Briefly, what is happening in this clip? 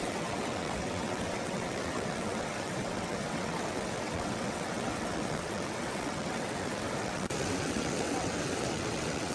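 Swift river rushing through rapids.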